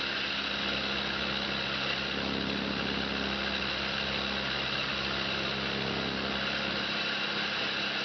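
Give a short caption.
Ultrasonic drilling machine running steadily, its vibrating horn and tool boring into a glass block through abrasive slurry. A continuous loud hum carries steady high-pitched tones above it.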